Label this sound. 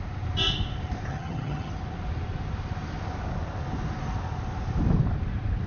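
vehicle horn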